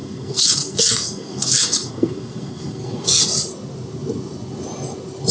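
Hobart N50 gear-driven stand mixer running steadily with a low hum, its beater creaming butter and sugar, with a few short hissy noises on top.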